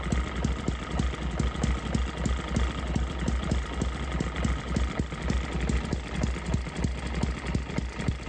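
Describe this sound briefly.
Small model hit-and-miss engine (ET6, single cylinder with twin flywheels) running on its first start, a fast, even train of firing beats.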